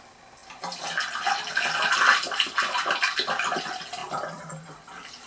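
Acetone poured from a bottle into a glass funnel, gurgling and splashing as it runs down a glass condenser tube. It starts about a second in and tapers off near the end.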